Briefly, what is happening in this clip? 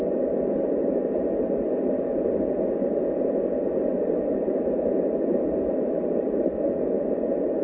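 Morse code (CW) on an Icom IC-7610 transceiver.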